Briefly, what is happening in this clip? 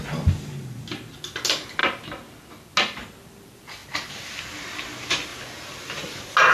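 Irregular light clicks and knocks of a hooked pole working the bottom bar of an IKEA Tretur skylight roller blind.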